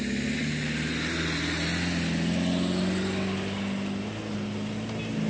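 Engine of a Land Rover Defender 4x4 pulling steadily as it drives past and climbs a rough dirt track. It grows louder as the vehicle approaches and goes by about two and a half seconds in, then holds as the vehicle moves up the track.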